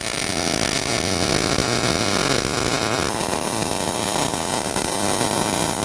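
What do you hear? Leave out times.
MIG welder arc running steadily while a bead is laid on new sheet-steel patch in a mower deck shroud.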